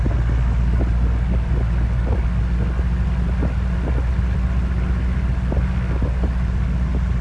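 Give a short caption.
Small plane's engine droning inside the cabin.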